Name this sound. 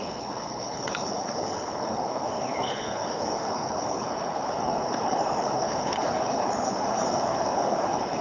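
insects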